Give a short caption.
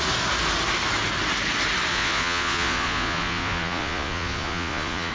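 A car passing on the wet road, its tyres hissing on the wet asphalt.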